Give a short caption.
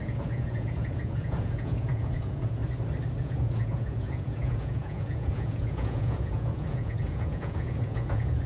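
Riding inside a slow-moving train: a steady engine drone with frequent clicks and rattles from the wheels on the track.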